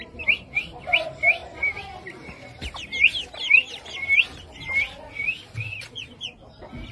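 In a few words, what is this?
chicken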